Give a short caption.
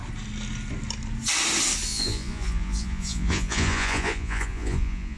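Dennis Elite 6 refuse truck's diesel engine running, its revs stepping up and down as the Terberg OmniDEL lift raises and tips wheelie bins, with repeated bangs and clatter of the bins and rubbish.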